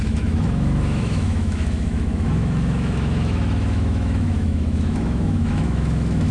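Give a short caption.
The 2021 Can-Am Maverick Sport's 100 hp Rotax V-twin engine running under load at low speed. The revs rise and fall again and again as the throttle is worked.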